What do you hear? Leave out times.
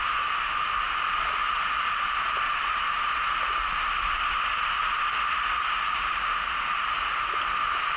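Steady rush of running river water.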